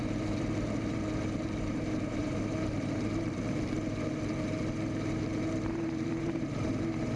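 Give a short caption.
Rolls-Royce Griffon V12 aircraft engine of the 1980 Miss Budweiser unlimited hydroplane running at speed, heard close from on board. Its note is steady.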